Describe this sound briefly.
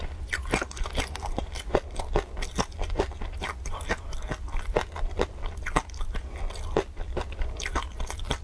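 Close-miked chewing and crunching of peanuts in chili sauce: dense, crisp crackles and wet mouth sounds, one after another, over a steady low hum.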